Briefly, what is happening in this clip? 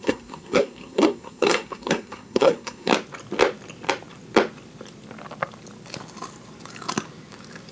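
Biting and chewing of fried 'tulip' chicken drumettes picked up close on a clip-on mic.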